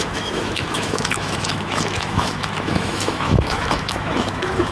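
A person chewing a crunchy snack with a clip-on microphone held right at the mouth, making irregular sharp crunches. A single low thump comes about three and a half seconds in.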